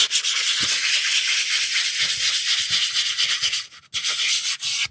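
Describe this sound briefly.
A farrier's hoof rasp filing the outer wall of a shod horse's hoof in runs of quick back-and-forth strokes, with short pauses between them. This is the finishing dress of the wall after nailing on the shoe.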